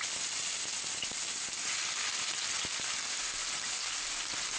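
Freshly added chopped onion and whole cumin seeds sizzling steadily in hot oil in a frying pan, with a few small crackling pops.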